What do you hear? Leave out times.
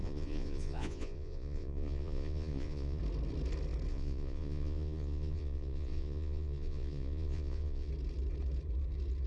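Wind buffeting the microphone of a bicycle-mounted camera, mixed with the rumble of road-bike tyres on a rough paved path: a steady low roar.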